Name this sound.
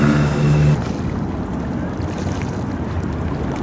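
boat engine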